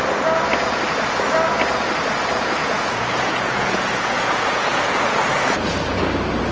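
Steady rush of distant city traffic at night. About five and a half seconds in it cuts abruptly to a quieter background with a low steady hum.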